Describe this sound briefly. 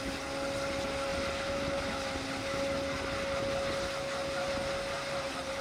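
The engine of a tracked lifeboat launch and recovery tractor running steadily, with a constant high whine over the engine noise.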